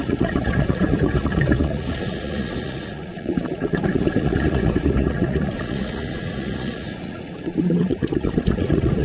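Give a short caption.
Scuba regulator breathing heard underwater.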